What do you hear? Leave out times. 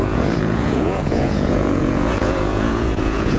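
Husqvarna motocross bike's engine heard from on board, revving hard and dropping back again and again as the rider accelerates, shifts and backs off through corners.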